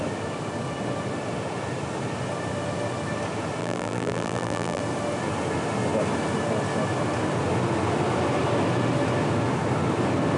Bruxelles, Belgium - Quiet street
Into a very quiet area, a person having problems and loudly phoning in the street, wind in the trees, distant sound of sirens.